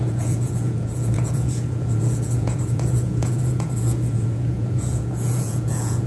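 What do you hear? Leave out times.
Derwent Graphitint tinted-graphite pencil shading back and forth on paper: a soft, continuous scratching. A steady low hum runs under it.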